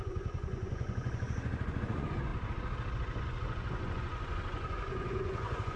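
Motorcycle engine running steadily while riding, with an even, rapid exhaust pulse.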